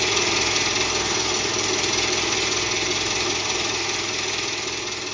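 Steady mechanical whirring of a small running motor, fading down over the last couple of seconds.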